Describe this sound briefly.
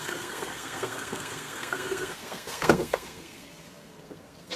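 Water running from the faucets and the toilet of a freshly de-winterized camper, in several stretches broken by short gaps.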